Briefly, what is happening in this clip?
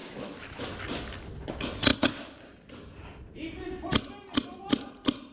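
Paintball markers firing: scattered single shots.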